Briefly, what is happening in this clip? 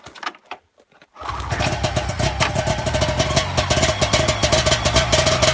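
Ski-Doo snowmobile engine being pull-started cold on full choke.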